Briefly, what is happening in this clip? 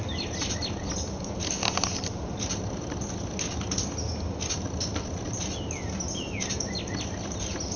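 Small songbirds chirping in runs of quick, high, downward-slurred notes that come and go throughout, over a steady low background noise.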